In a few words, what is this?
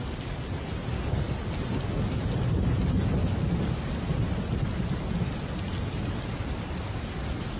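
thunderstorm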